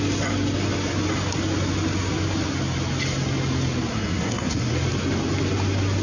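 Steady low hum of a running motor, with a few faint clicks.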